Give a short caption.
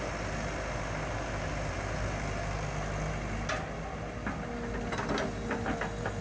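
Caterpillar E120B hydraulic excavator's diesel engine running steadily.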